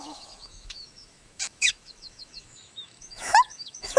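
Birds chirping: scattered high twitters, with a quick run of short repeated chirps about two seconds in and a few louder, sharper calls just before that and again near the end.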